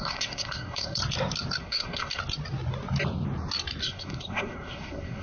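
Socket ratchet clicking in quick runs, several clicks a second, with a short break midway, as a bolt on a motorcycle cylinder head is turned loose.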